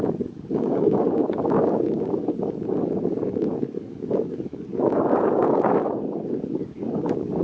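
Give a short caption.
A flock of greater flamingos calling all together: a continuous low chatter that swells and dips, with two brief lulls.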